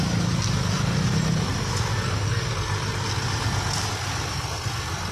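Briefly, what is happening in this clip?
Road traffic: vehicle engines in slow traffic passing close by.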